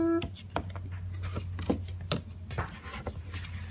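Soft rustles and light clicks of a paper picture menu being handled and opened, over a steady low hum. A drawn-out spoken word trails off in the first half second.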